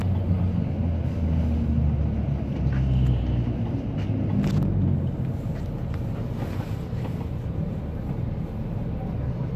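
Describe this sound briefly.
Shanghai Transrapid maglev train heard from the cab as it slows alongside the station platform.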